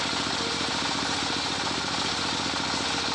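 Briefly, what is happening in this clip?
Engine-driven homemade circular saw bench running steadily while its blade rips Medang timber.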